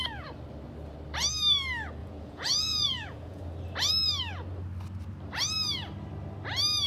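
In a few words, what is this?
cat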